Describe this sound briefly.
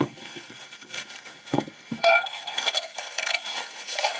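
Paper towel rubbing and wiping over a wet metal cowbell to dry it, a rustling scrape in short strokes with small knocks. Now and then the bell gives a brief metallic ring.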